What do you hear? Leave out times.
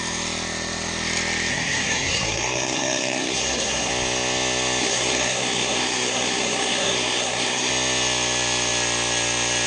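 Gas-powered Eskimo ice auger drilling through lake ice.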